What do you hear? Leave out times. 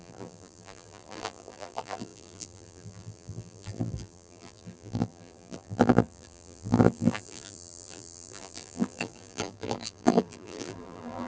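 Irregular metallic clicks, clinks and knocks of hand tools and parts being handled on a small mill's spindle pulley and V-belt drive.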